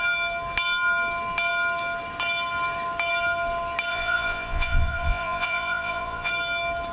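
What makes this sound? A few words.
locomotive bell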